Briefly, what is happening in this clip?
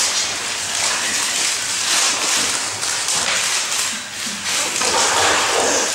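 A man's hoarse, breathy screams and animal-like cries in several harsh outbursts.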